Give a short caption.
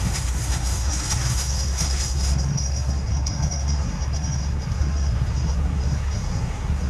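Insects chirping in short, high-pitched trills, cricket-like, over a steady low rumble.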